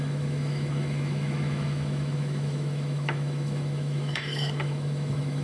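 Steady low hum of kitchen equipment. A light knock comes about three seconds in, then one sharp, ringing clink of a utensil against dishware about four and a half seconds in, followed by a softer tap.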